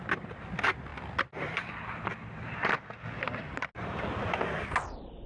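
Skateboard wheels rolling on concrete with a steady rumble, broken by a series of sharp clacks and knocks from the boards. The sound turns muffled near the end.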